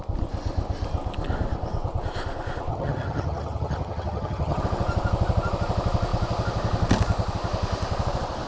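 Royal Enfield Classic's single-cylinder engine running at low revs with a steady, even beat as the motorcycle is ridden slowly. A brief click comes about six and a half seconds in.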